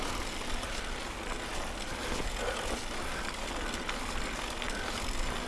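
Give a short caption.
Mountain bike being ridden along a dirt trail: tyres rolling over the ground with small rattles and ticks, over a steady low rumble on the microphone.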